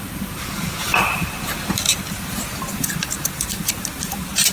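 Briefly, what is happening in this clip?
Steel retaining ring (circlip) being worked into its groove in an all-wheel-drive coupling housing.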